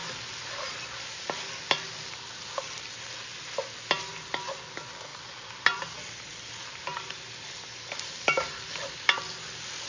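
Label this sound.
frying meat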